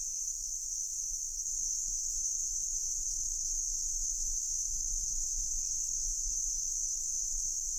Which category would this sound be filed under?
Soundscapes > Nature